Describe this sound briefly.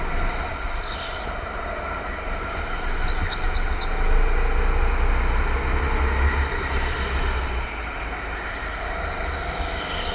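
Go-kart engine running at speed, its pitch rising and falling as it accelerates and slows, over a heavy low rumble.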